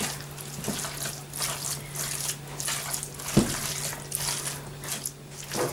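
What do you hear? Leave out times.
Wooden spoon working raw minced beef and chopped onion in a plastic bowl: repeated wet squelching and scraping strokes, with a steady low hum underneath.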